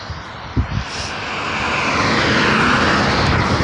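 A road vehicle passing by: its rushing engine and tyre noise swells to a peak about three seconds in, then begins to fade. Two light knocks come about a second in.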